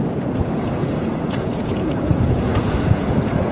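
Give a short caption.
Water splashing and churning as a polar bear swims and lunges through its pool after live fish, with wind on the microphone.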